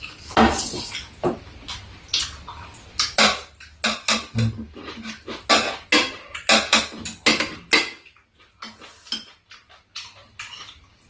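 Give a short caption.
Metal spoons and chopsticks clinking and scraping against a frying pan, bowls and a steel tray during a meal.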